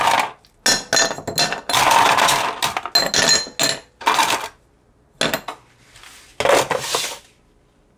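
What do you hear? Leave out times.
A run of kitchen handling sounds. Dry rice grains pour into a glass measuring jug.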